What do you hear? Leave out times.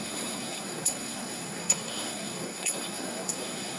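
Kamisori straight razor being honed on a hand-held whetstone.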